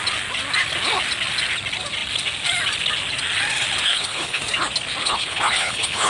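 Calls at a cormorant nest: a busy run of short, quick call notes from the chicks begging to be fed. One louder call comes about two-thirds of the way through.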